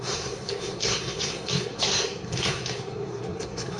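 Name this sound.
dog claws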